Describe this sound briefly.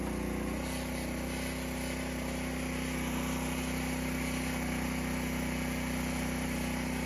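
Small gas engine of a RuggedMade 28-ton hydraulic log splitter running steadily, its note shifting a few times as the hydraulic ram works a water oak split against the wedge.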